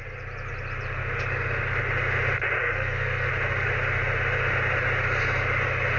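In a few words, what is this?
radio static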